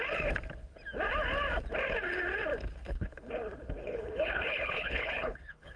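An RC rock crawler's electric motor and gears whining in three bursts of throttle of about two seconds each, with short pauses between them. The pitch wavers up and down within each burst. A low rumble runs underneath.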